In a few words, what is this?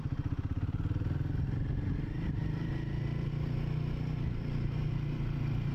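motorcycle engine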